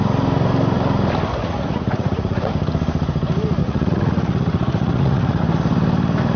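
KTM RC 200's single-cylinder engine running on the move, its note dropping off about two seconds in and picking up again about four seconds in.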